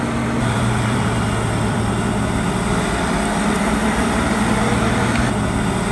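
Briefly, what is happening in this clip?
Heavy diesel earthmoving machinery running.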